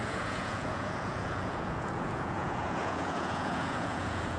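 Road traffic on a multi-lane highway: cars and a pickup truck driving past close by, a steady tyre and engine noise that swells about three seconds in.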